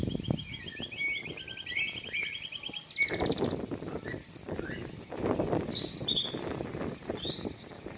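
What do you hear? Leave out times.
Small caged parrots, a lovebird and a serindit (blue-crowned hanging parrot), chirping in rapid high trills.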